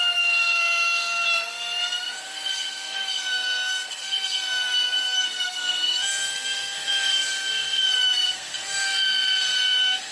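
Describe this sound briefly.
A DCA AMR02-12 electric plunge router runs at high speed as its bit cuts into a hardwood slab, a steady high whine that dips and wavers as the bit bites.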